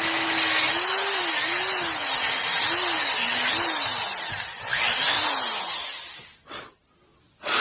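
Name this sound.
electric drill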